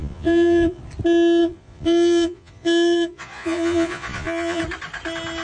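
2001 VW Jetta's anti-theft alarm going off: seven short, steady-pitched honks at an even beat, about one every 0.8 s.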